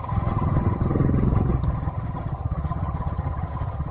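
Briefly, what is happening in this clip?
Motorcycle engine running while the bike is ridden.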